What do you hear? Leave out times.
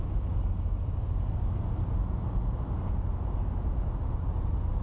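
Wind buffeting the microphone: a steady low rumble over general outdoor city noise.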